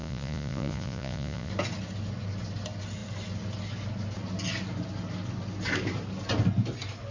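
A steel spoon scraping crushed nuts and raisins off a steel plate into a steel pan of roasting flour and ghee, with scattered metal clinks, then a ladle stirring in the pan with the loudest clatter near the end. A steady low hum runs underneath.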